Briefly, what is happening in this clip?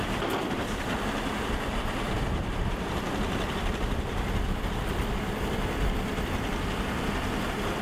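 Matador ME315 crawler excavator's diesel engine running steadily under load while it digs dirt and swings loads toward a dump truck.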